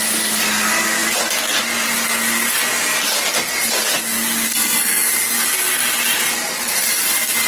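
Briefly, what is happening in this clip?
Bagless upright vacuum cleaner running over carpet: a steady motor hum with a thin high whine, broken by scattered crunchy clicks and crackles as small debris is sucked up into it.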